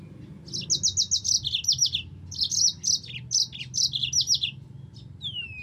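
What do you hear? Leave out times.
Yellow-fronted canary (Mozambique canary) singing: short bursts of fast, high trills broken by single whistled notes that slide downward, repeated with brief pauses between phrases.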